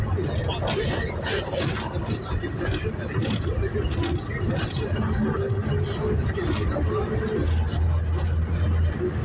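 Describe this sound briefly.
Engine and road noise from a moving road vehicle, heard from inside.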